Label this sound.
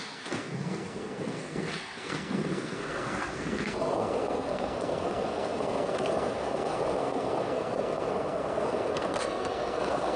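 skateboard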